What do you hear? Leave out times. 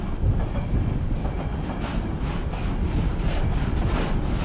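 Loaded container wagons of a freight train rolling past close by: a loud, steady rumble of wheels on rail, broken by frequent irregular clicks and clatter as the wheels cross rail joints.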